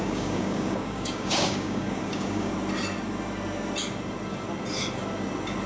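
A metal spoon clinking and scraping against a plate while eating katsu curry: a handful of short clinks spaced about a second apart, the loudest a little over a second in, over a steady low hum.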